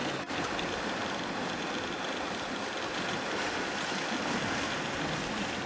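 Steady rush of river water, with wildebeest splashing through the current as they cross.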